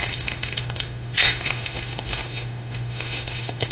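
Clear plastic wrapping crinkling as the wrapped watch straps are handled, with scattered crackles and one sharp tap about one and a half seconds in.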